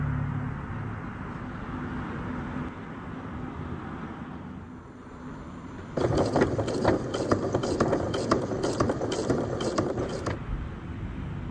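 Domestic sewing machine stitching, a fast run of needle strokes starting about five and a half seconds in and stopping about four seconds later, as it sews a magnetic snap's clear plastic tab onto canvas. Before that there is only faint room noise.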